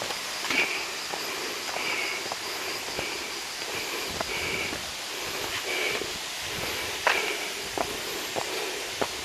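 Soft footsteps on a dirt path, a few scattered steps mostly in the second half, over faint outdoor ambience with short high chirps every second or so.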